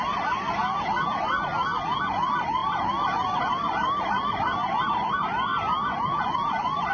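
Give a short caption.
Several emergency-vehicle sirens sounding together.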